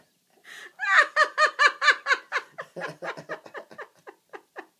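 Hard, helpless laughter: a sharp breath, then a long run of rapid high-pitched 'ha-ha' bursts, about five a second, loudest at first and tailing off.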